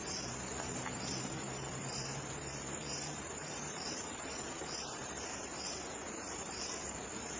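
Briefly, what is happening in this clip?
Steady, high-pitched insect chorus of a crickets' kind.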